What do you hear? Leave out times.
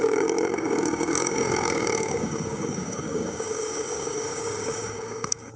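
Underwater sound picked up by a diving camera: an irregular, crackly wash of water noise.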